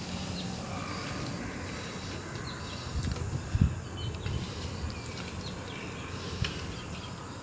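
Outdoor ambience of scattered faint bird chirps over a low steady rumble, with a few soft low thumps about two and a half to three and a half seconds in.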